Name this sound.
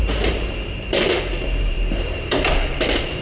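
knocks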